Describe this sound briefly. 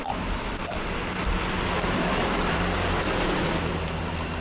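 Crispy babi guling (Balinese spit-roast pig) skin crunching between the teeth as it is bitten and chewed: scattered sharp crackles.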